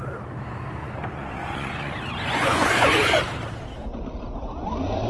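RC truck (Arrma Senton 3S BLX) brushless electric motor whining as it drives hard over sand on rear paddle tires, rising and falling in pitch. It is loudest a little past midway, where a hiss of flung sand joins it.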